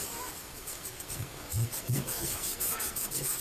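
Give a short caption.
Fingertips rubbing chalk pastel into paper: a faint, continuous scratchy swishing, with a few soft, dull knocks scattered through it.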